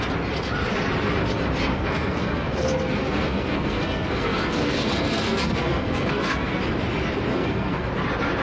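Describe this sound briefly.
A GREX self-unloading ballast train of hopper cars and a conveyor car rolling slowly past. The steel wheels run on the rails with scattered clicks and clanks.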